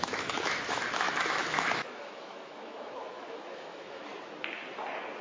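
Audience applauding with many sharp claps, cut off suddenly about one and a half seconds in, then quiet room tone with one faint click.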